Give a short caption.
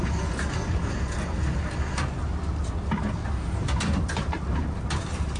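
Workboat engine running steadily under way.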